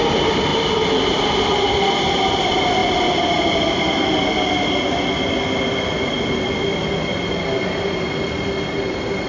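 Electric metro train running at the platform, with steady high whining tones. A lower tone slides down in pitch over the first half, and the whole sound grows slowly quieter.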